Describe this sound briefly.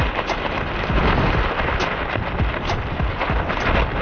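Strong gusting wind buffeting the microphone, a loud irregular rumble that swells and falls, with scattered sharp ticks.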